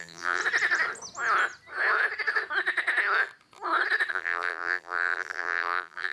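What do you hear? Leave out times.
Green water frogs croaking in a chorus: short, pulsed calls repeated one after another with brief gaps.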